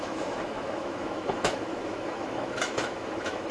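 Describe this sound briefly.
Chana dal boiling hard in an open stainless-steel pressure-cooker pot: a steady bubbling, with a few sharp clicks of metal.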